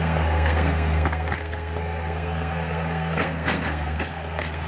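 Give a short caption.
Bobcat skid-steer loader's engine running loud and steady under load, its pitch and level dipping a few times as it works. Several sharp knocks and crashes of bricks breaking away and falling as the bucket tears at a brick veneer wall.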